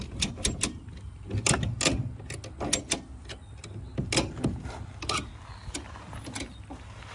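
Ratchet strap's steel ratchet clicking as the handle is worked to tighten the webbing, a run of irregular sharp metal clicks that thins out in the second half.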